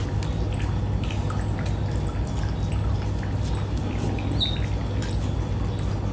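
Deer fawn licking its lips and chewing, a string of small wet smacking clicks over a low steady hum.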